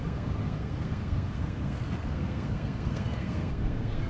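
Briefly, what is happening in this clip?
Steady low rumble of motorcycle engines idling, with voices in the background.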